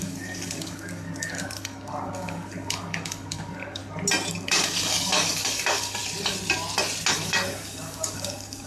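Spices and dried red chillies sizzling in hot oil in an iron kadai, the tempering for sambar, while a perforated metal skimmer scrapes and knocks against the pan. The knocks come thickest from about four to seven and a half seconds in.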